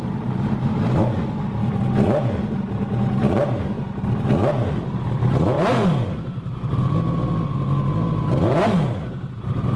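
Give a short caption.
Turbocharged Yamaha jet ski engine running out of the water, revved in repeated throttle blips that rise and fall in pitch, with sharp cracks at several of them.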